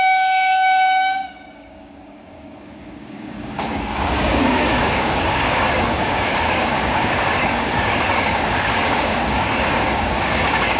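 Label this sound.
train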